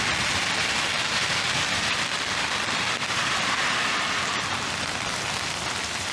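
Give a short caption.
Heavy rain downpour.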